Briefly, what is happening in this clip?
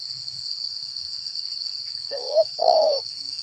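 Spotted dove (tekukur) cooing.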